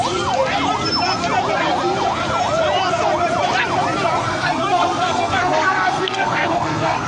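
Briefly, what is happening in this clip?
Police vehicle siren sounding a fast yelp.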